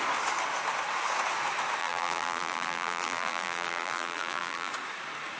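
OO gauge model InterCity 125 train running along the track close by, a steady rumbling hum with light clicks from the wheels, fading a little near the end as it moves away.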